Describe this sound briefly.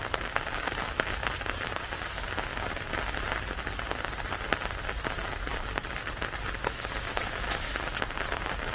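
Steady rain falling on a surface: an even hiss dotted with many small, sharp drop hits, swelling briefly a few times.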